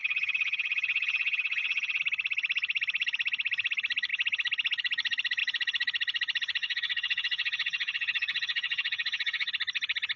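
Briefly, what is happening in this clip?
Recorded bush quail call played back through a speaker as a hunting lure: a run of about eight short, sharp notes.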